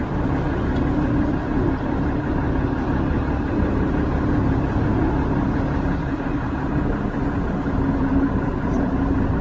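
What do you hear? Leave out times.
A tour boat's engine running steadily: an even drone with a constant low hum.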